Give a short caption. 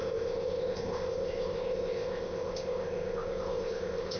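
Sparse light clinks and taps of a ceramic bowl and glass table top as boiled chicken is picked apart by hand, about seven in all.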